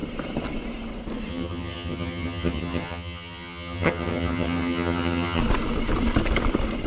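Santa Cruz Bronson mountain bike descending fast on a dirt trail: tyres rumbling over the ground, with frequent knocks and rattles as the bike hits bumps and roots.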